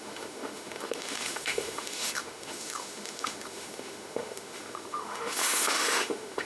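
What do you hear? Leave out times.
Close-miked eating of soft chocolate chiffon cake with cream.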